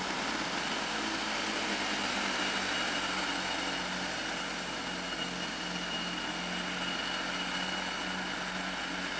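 Class 165 Turbo diesel multiple units running at a platform: a steady hum from their underfloor diesel engines, with a faint high whine above it, as one unit draws in alongside the other.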